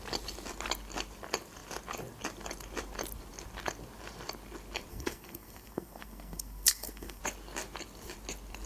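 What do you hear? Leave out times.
Close-miked chewing of a large mouthful of sushi roll, a steady run of small wet clicks and crunches.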